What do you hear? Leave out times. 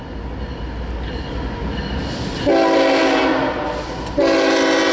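A CSX GE ES44AH diesel locomotive leading an intermodal freight sounds its multi-chime air horn in a series of long and short blasts.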